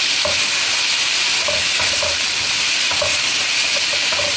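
Chicken and sliced vegetables sizzling in oil in a non-stick wok, stirred with a spatula that scrapes and knocks against the pan about once a second over the steady hiss of frying.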